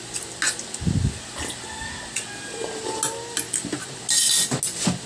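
Spoons and forks clinking and scraping on ceramic plates during a meal, a few separate clinks with a louder clatter about four and a half seconds in.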